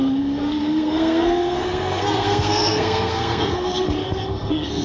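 Racing saloon car's V8 engine accelerating hard out of a corner, its pitch climbing steadily, then dropping at a gear change a little past halfway through before it climbs again.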